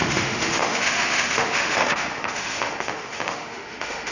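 Fireworks crackling and popping in a dense, continuous rattle of sharp cracks, easing somewhat after about three seconds.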